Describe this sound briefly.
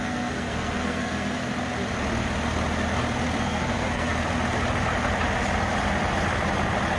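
JCB 67C-1 excavator's diesel engine running as the arm and bucket are worked.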